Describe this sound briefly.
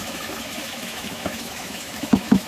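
Large pot of wild greens boiling hard over a wood fire.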